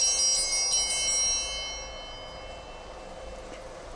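Altar bells rung at the consecration of the chalice: a few strokes in the first second, their high ringing tones then fading away over the next couple of seconds.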